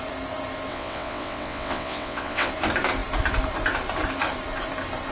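Light metal clicks and knocks, starting about one and a half seconds in, as a metal tube is set up in a vise-mounted tube notcher before fish-mouthing its end. A steady fan hum runs underneath.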